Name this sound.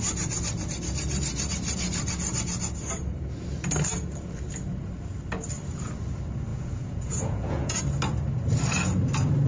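hacksaw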